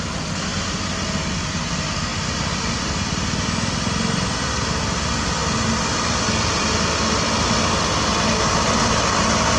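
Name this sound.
dump truck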